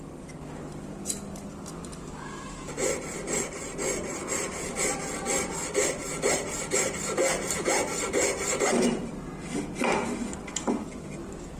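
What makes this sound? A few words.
jeweller's saw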